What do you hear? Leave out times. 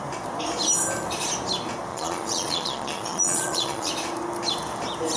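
A flock of house sparrows chirping continuously around garden feeders.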